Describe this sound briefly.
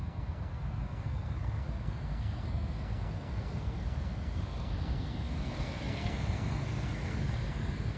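Classic cars driving slowly past one after another, their engines giving a low rumble.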